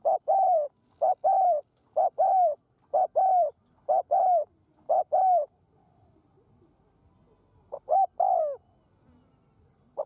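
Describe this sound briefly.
Spotted dove cooing.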